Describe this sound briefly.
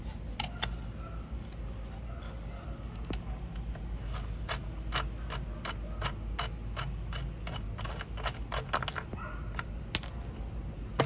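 Small metal clicks, taps and scrapes from hand tools and rusty fittings being worked loose on an old metal telescope tube.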